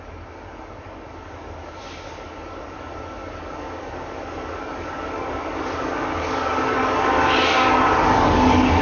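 Freight train hauled by diesel locomotives approaching. The engine drone and rumble of the train grow steadily louder until the lead locomotive draws level near the end, with a brief hiss about seven and a half seconds in.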